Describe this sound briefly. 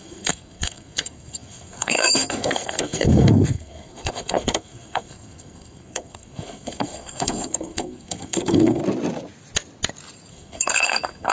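A pointed metal hand tool chipping at rocky, gravelly ground.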